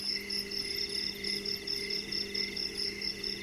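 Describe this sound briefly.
Night chorus of crickets and other insects: several steady pulsing trills at different pitches over a low drone.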